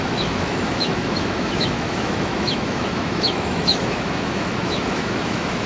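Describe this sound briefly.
Empty coal train's hopper cars rolling past: a steady rumble of wheels on rail, with short high squeaks scattered throughout.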